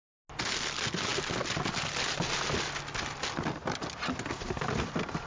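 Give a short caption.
Dense crackling rustle of tissue paper and a cardboard shoe box being handled, full of small sharp clicks.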